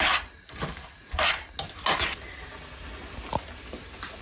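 A spoon knocking and scraping against the side of a stainless-steel pot while stiff pakora batter of vegetables and gram flour is mixed. Three sharp knocks come within the first two seconds, then it goes quiet apart from a faint tick.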